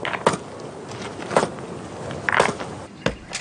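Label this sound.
hammer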